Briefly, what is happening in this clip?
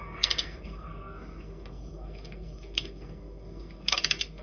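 Ratchet of a torque wrench clicking in short runs of quick clicks, with pauses between, as a new cylinder head bolt is tightened on the first 30 Nm pass.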